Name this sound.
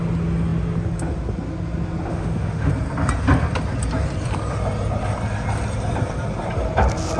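vehicle engine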